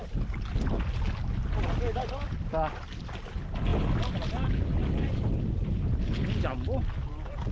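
Wind buffeting the microphone with a heavy rumble, over water splashing and sloshing as people wade knee-deep and work a fishing net by hand.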